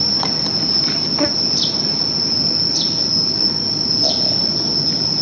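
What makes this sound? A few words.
insects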